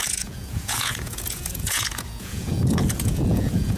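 Latex condom slick with lube rubbing and stretching as a Glock 17 magazine is drawn out of the grip with the condom still over both: three short rustles about a second apart, then softer, lower handling noise.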